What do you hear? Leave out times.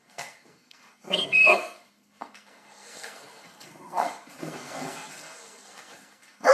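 Puppy giving a few short barks and yips.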